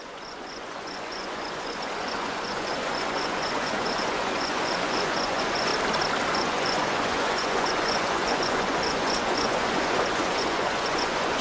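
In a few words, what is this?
stream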